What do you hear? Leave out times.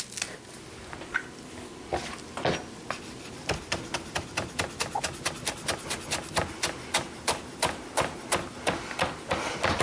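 Chef's knife chopping fresh cilantro on a plastic cutting board: quick, even knife strikes in runs with short pauses.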